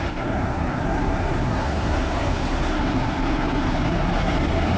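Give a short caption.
WAM-4 electric locomotive hauling an express train, approaching and passing at a slow departure speed; its running noise grows steadily louder as it nears.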